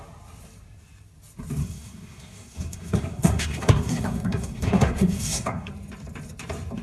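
Gloved hands working inside a dryer cabinet, pushing the spring-loaded idler pulley aside and slipping the drive belt off it: after a quiet second and a half, irregular knocks, clicks and rubbing handling noise.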